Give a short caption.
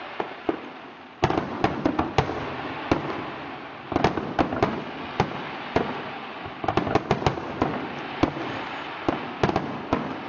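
Fireworks display.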